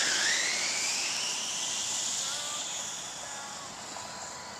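Inflatable snow tube sliding down a packed-snow run with a rider lying on it: a hissing swoosh that fades steadily as the tube moves away.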